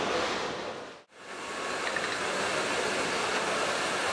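Bosch GTS 10 XC table saw running free with no wood in the blade, a loud steady motor-and-blade noise. It drops out for a moment about a second in and then returns.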